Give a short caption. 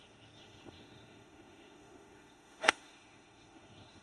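Golf iron swung through and striking a ball off fairway turf, taking a divot.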